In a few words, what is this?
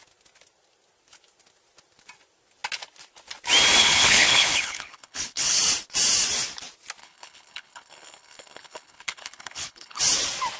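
power drill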